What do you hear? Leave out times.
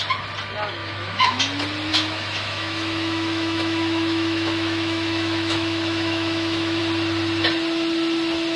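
Electric projector lift running as it raises the projector platform, with a steady hum.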